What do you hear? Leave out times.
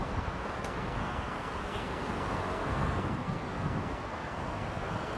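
Steady road traffic noise from cars and motorcycles on the busy multi-lane road below the footbridge.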